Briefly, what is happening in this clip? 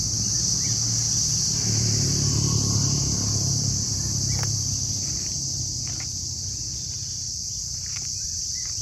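Steady high-pitched insect chorus.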